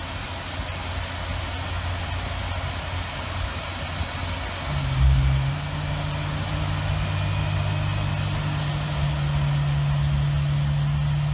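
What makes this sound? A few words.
jet engine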